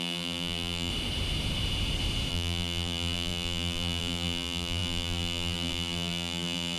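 Cicadas singing in a loud, continuous drone. About half a second in, a passing jet adds a low rumble underneath.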